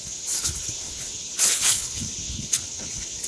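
Aluminum foil crinkling in a few short bursts as a strip is handled around a squash stem, loudest about one and a half seconds in, over a steady high hiss.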